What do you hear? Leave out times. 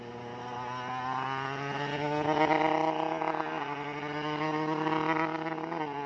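Race-tuned Yamaha RX-King two-stroke single accelerating hard from a standstill through the gears. Its pitch climbs in each gear and drops back at each shift, several times over. The carburettor is set very rich, and the tuner finds the engine won't rev out (won't 'scream').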